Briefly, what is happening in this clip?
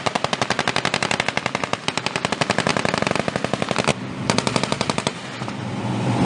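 Automatic gunfire in rapid, closely packed bursts with short gaps between them.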